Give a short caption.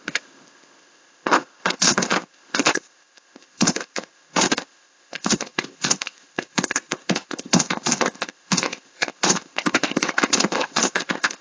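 Typing on a computer keyboard: a few scattered keystrokes.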